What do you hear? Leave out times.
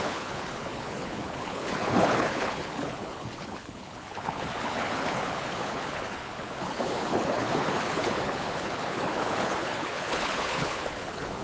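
Ocean surf.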